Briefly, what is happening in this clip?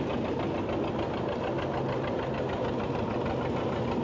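Antique tractor engine running steadily under load with an even firing beat, belted to a Prony brake for a horsepower test.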